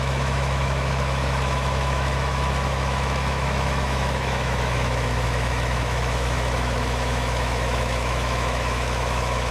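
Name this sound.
tractor engine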